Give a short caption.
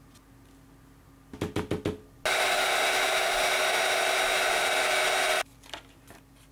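Paper and card being handled and packed: a short clatter of clicks.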